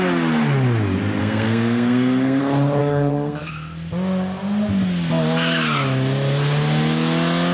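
BMW 3 Series (E30) rally car's engine revving hard under acceleration, its pitch swinging up and down with throttle and gear changes. The engine note dips briefly about three and a half seconds in, then pulls again and cuts off abruptly near the end.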